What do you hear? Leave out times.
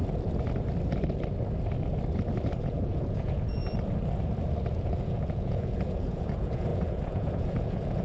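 Steady low wind rush buffeting the microphone of a moving bicycle, along with tyre rumble on the trail.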